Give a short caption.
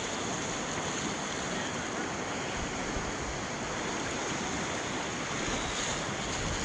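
Whitewater rapids rushing loudly and steadily around a kayak running them, heard close up, with a few brief knocks.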